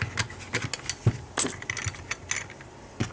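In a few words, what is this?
metal parts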